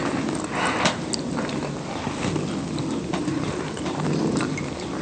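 A person chewing soft steamed tacos, with scattered light clicks of a metal fork against a ceramic plate, over a steady low background noise.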